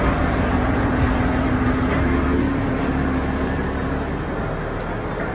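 Diesel locomotive dressed as Toby the Tram Engine running slowly past and moving away, a steady low engine hum that grows gradually fainter.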